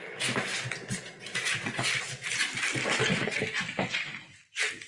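Collie puppies' claws clicking and skittering on a hard floor as they scramble around playing: a busy patter of quick light taps that briefly falls quiet near the end.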